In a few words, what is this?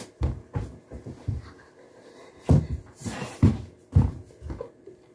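thumps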